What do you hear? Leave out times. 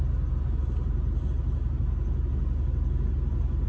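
Steady low road and engine rumble inside a vehicle cruising at highway speed.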